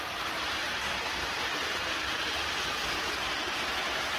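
Hornby Virgin 125 HST model train running on its layout track, giving a steady whirring running noise with a few faint clicks from the wheels on the rails.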